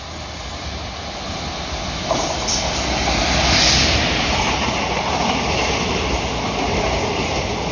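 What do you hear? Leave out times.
Express passenger train running through a station at speed behind an electric locomotive.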